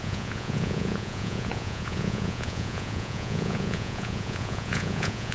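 Domestic cats purring while the kittens nurse: a soft, low, pulsing purr, with a few faint clicks.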